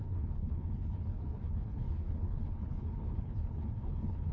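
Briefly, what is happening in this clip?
In-cabin noise of a 2005 Honda Odyssey RB1 minivan on the move: a steady low rumble of engine and tyres on the road, with a few faint light clicks.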